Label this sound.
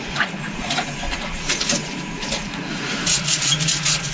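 brushing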